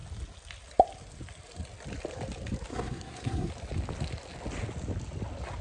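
Heavy rain falling, with many scattered drips close by and one sharp, louder tick about half a second in.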